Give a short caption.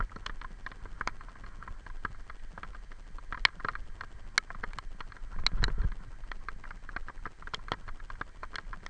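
Irregular clicks, taps and knocks from a camera mounted on a bicycle ridden over a wet road in the rain, over a low rumble.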